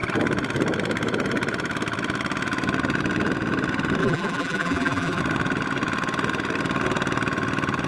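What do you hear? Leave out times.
Single-cylinder diesel engine of a two-wheel walking tractor running under load as it drags a loaded trailer through deep mud.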